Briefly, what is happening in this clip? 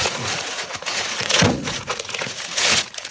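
Clear plastic packing wrap crinkling and rustling as it is handled and pulled off the parts.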